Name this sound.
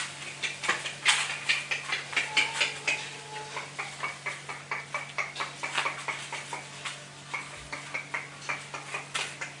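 clicking on tile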